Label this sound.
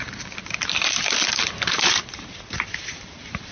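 plastic bag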